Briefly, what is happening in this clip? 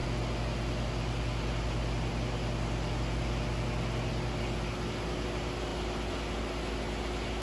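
Steady, loud mechanical drone with a deep hum, running without a break.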